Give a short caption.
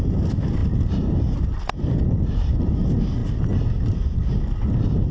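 Scott Scale hardtail mountain bike riding fast over a dirt forest singletrack: a loud, steady low rumble of tyres on dirt, frame rattle and wind buffeting the microphone.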